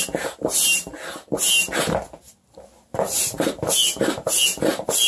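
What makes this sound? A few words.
air pump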